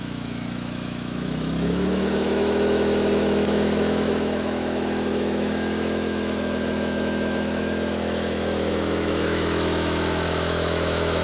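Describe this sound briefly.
Yikito EU22i soundproofed petrol inverter generator starting up and running.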